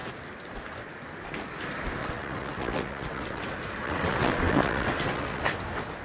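Wind noise on the microphone outdoors: a rushing, rumbling hiss that grows louder in the second half.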